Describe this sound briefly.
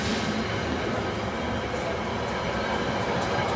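SEPTA push-pull train's passenger coaches rolling past on steel rails in a steady rumble.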